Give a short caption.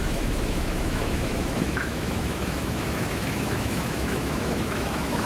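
Steady rushing hiss of water.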